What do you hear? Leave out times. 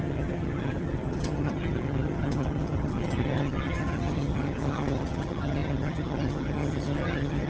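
Indistinct voices of people talking over a steady low machine hum, with a few sharp clicks.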